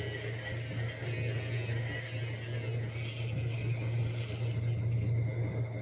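Battery-powered pet nail grinder running with a steady motor hum while trimming a French bulldog's nails; it gets quieter right at the end.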